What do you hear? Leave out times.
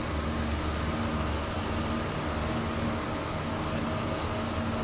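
Road traffic rumbling through a street underpass as buses and cars pass.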